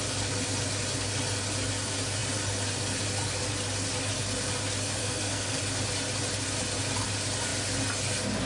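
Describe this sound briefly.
Kitchen tap running into a stainless-steel sink while dishes are washed.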